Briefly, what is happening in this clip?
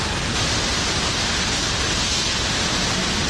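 Loud, steady rush of cascading water from a staged flash-flood effect.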